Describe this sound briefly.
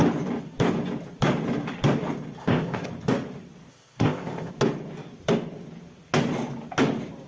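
A hammer striking the sheet-metal cabinet of an old refrigerator being broken apart for scrap.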